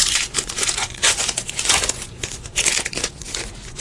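Foil wrapper of a Panini football card pack crinkling and tearing as it is ripped open by hand, in several rustles, the loudest near the start and about one, two and three seconds in.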